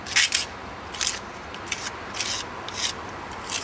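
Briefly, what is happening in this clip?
Repeated short scraping or rubbing strokes, irregularly spaced, over a steady background noise.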